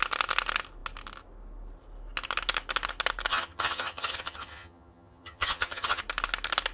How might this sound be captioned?
Sound effects > Objects / House appliances
TOONShake-Blue Snowball Microphone, CU Spray Can Nicholas Judy TDC
A spray can shaking.
foley, Blue-brand, Blue-Snowball, shake, spray-can